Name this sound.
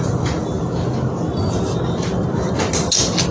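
click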